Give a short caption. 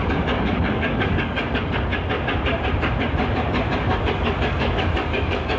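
Steam locomotive 60163 Tornado, a three-cylinder Peppercorn A1 Pacific, running at speed with a fast, even beat.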